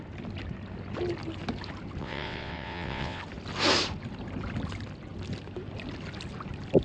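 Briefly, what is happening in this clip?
Choppy sea water lapping and slapping against the hull of an inflatable dinghy, with wind.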